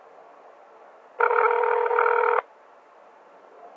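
A single telephone ringing tone heard over the phone line, one steady ring of about a second in the middle, while a call rings through. Faint line hiss otherwise.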